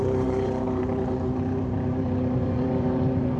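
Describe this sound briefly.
Racing car engines at high revs, heard from a distance as a sustained drone whose pitch drifts slowly, as cars approach the corner.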